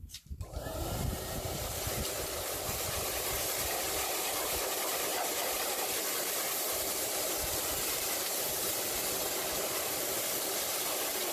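Dog grooming blower switched on a little under half a second in, then running steadily with a loud rush of air over a low motor rumble. It drops away near the end.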